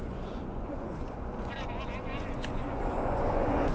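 Steady vehicle engine rumble and highway traffic noise, growing louder near the end.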